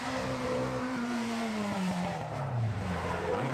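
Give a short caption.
A rally car's engine being driven hard.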